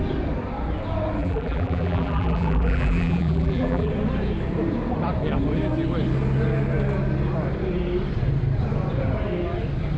Yǒngfú St, Sanzhong District, New Taipei City - Traditional temple festivals
Sanzhong District, New Taipei City, Taiwan, 4 November 2012